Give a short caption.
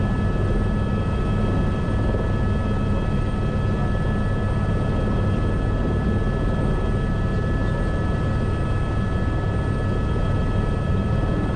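Airbus H125 (AS350 B3e Esquilo) helicopter running steadily: its turboshaft turbine and rotor give a constant low rumble with a steady whine of several high tones over it.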